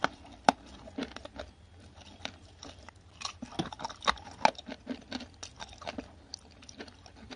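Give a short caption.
A person chewing and crunching chunks of clay coated in a wet, creamy paste, close to the microphone.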